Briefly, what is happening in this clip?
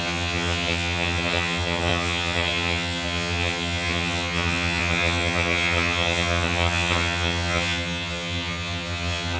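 Ore ship-loading machinery running with a steady, dense mechanical noise and hiss.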